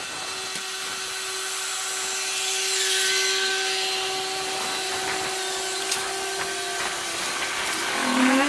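Bobcat compact track loader's diesel engine running, with a steady hum and whine, and a rising whine near the end.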